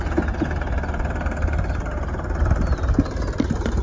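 A small engine running steadily with a low, rapid chug, with a few short clicks near the end.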